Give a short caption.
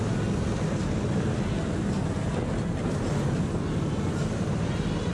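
Motodog (small tracked snow tow) engine running steadily under load, pulling a sled over packed snow.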